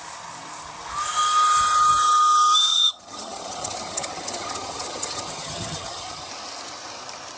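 A model train's whistle: one loud, steady high note with a hiss under it, held for about two seconds and cut off suddenly. After it the train rolls on along the track with light clicking.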